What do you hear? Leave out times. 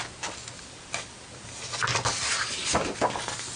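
Heavy pages of a large hardcover art book being turned and smoothed by hand: an irregular run of short paper rustles and flaps.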